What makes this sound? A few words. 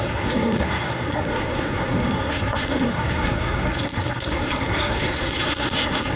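cleaver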